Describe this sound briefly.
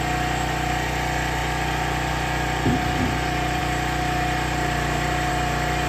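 Small gas engine of a CountyLine log splitter running steadily at a constant speed while birch logs are split.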